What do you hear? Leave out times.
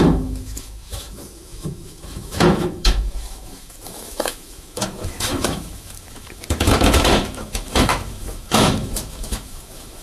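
Hotpoint washing machine's rear panel and top lid being fitted back on: a series of separate knocks and clunks as the panels seat, with lighter clicks and handling noise between.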